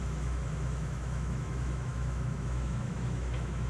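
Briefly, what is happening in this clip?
Sport-fishing boat's engine running steadily at trolling speed, a continuous low drone.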